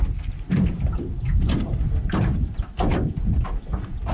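Wind rumbling on the microphone, with irregular knocks and splashes of choppy water against the jon boat's metal hull.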